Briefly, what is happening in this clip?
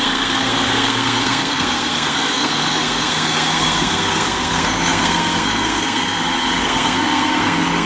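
Diesel engine of an E-Z Pack rear-loader garbage truck running steadily as the truck pulls away and drives past.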